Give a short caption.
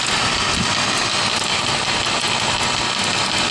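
A series of sharp clicks and knocks.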